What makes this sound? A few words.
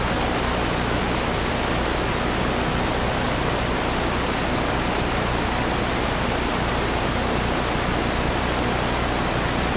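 tape static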